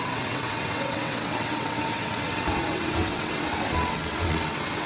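Hexacopter drone hovering, its six propellers and onboard suction fan making a loud, steady whirring rush.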